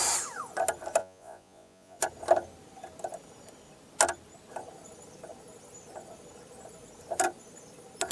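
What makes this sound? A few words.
power tool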